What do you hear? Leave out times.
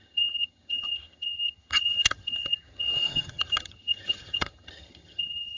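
Radiation dose rate meter (automess, with external probe) giving its audible count signal: short, high-pitched beeps at an irregular, fast rate that at times run almost together and later thin out to scattered single beeps. Each beep marks a detected radiation pulse. A few knocks from handling the probe and cable are mixed in.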